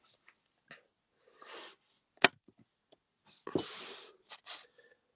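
Handling noise from a smartphone held close to its microphone: one sharp tap about two seconds in, with short noisy puffs and a few softer clicks around it.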